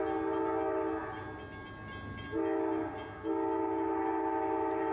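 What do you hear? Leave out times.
Amtrak P42DC diesel locomotive's multi-note air horn blowing a series of blasts, mostly long with a couple of short ones, as the train approaches.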